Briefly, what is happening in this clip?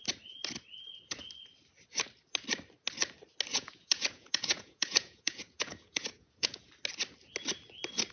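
Dull high-impact-ceramic Spyderco Mule Team blade carving a stick of rain-softened wood.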